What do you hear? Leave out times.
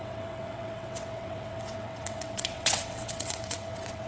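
Foil-and-plastic bait packet crinkling and clicking as it is handled and opened over a cardboard cockroach trap.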